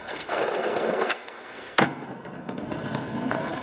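A skateboard lands with a sharp clack on stone paving and its wheels roll over the pavers. About one and a half seconds in there is another sharp board clack, then wheels rolling over paving stones with small ticks.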